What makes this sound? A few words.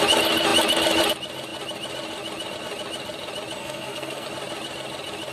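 starter motor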